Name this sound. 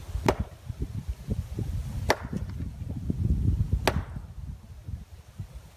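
axe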